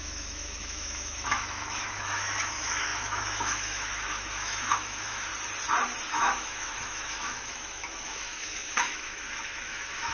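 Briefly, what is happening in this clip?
Roti frying in melted fat on a hot tawa griddle.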